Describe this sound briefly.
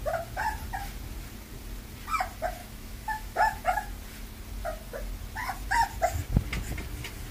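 Bulloxer puppy whimpering in short, high whines, in little clusters of two or three, about a dozen in all.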